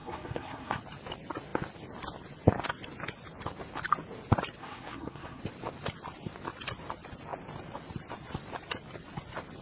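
Close-miked chewing and wet mouth sounds of someone eating pieces of braised meat in sauce: irregular smacks and clicks, the loudest about two and a half and four and a half seconds in.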